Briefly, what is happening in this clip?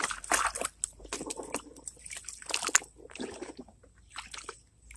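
Water sloshing and splashing in a gold pan as it is swirled and dipped in shallow river water to wash gravel down to concentrate.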